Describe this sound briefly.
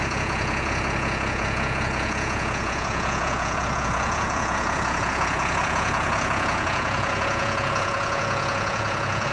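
GMC 7500 flatbed truck's engine running steadily with its hydraulic tilt bed being lowered.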